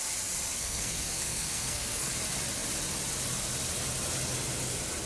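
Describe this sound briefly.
Charles Rossignol clockwork tinplate 0 gauge train running on metal track: a steady whirring hiss from the spring motor and the wheels.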